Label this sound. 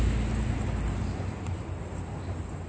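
rumble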